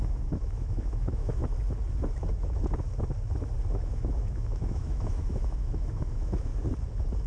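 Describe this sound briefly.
Wind buffeting the microphone of a dog sled moving at speed over packed snow, with a constant irregular patter of small knocks and scrapes from the ride over the rutted trail.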